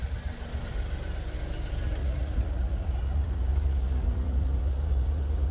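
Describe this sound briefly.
Wind buffeting the microphone.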